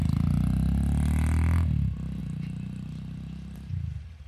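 Sports-style motorcycle engine accelerating away, its revs rising. About two seconds in the sound drops off suddenly, and the engine goes on fainter as the bike rides into the distance.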